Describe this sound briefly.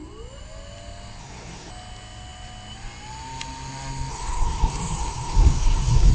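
Electric motor and propeller of a 1400 mm RC Cessna 182 model spinning up.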